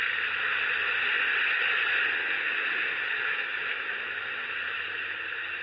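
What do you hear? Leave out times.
Scooter riding along a flooded, wet road: a steady hiss of tyres on water, over a faint low engine hum that fades out.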